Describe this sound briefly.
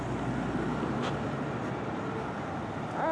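Fire engine's siren.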